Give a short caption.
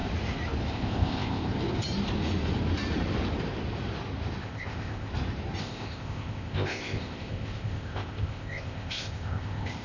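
Norfolk Southern freight train rolling past close by.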